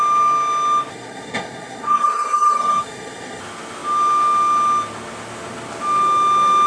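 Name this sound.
scissor lift alarm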